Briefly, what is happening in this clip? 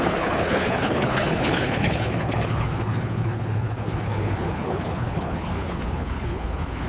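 Street traffic noise with a car engine running nearby.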